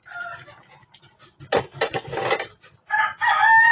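A rooster crowing: one long held call starting about three seconds in, after a short cluck near the start. A loud, noisy rattling burst comes about two seconds in.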